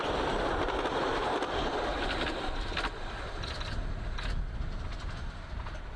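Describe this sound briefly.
A 15-inch gauge miniature-railway train running past.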